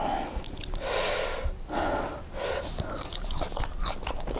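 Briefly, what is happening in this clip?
Close-miked eating sounds: chewing, biting and many short, irregular crunches of crisp fried fish and rice eaten by hand.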